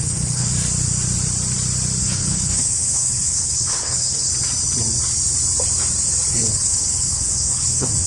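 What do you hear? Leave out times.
Steady high-pitched chirring of insects.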